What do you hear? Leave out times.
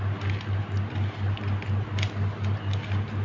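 A hand mixing dry spice powders and flour with a little curd in a glass bowl: soft, scattered ticks and rustles.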